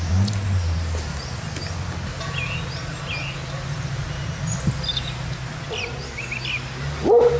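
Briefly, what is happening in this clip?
A farm animal calling.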